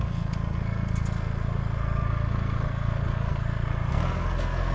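Small farm tractor engine running close by at a steady speed, its note shifting about four seconds in as the load or throttle changes.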